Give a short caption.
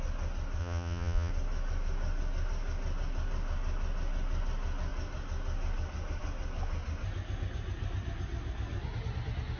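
Kawasaki Ninja 300's parallel-twin engine idling steadily while still cold, shortly after a cold start.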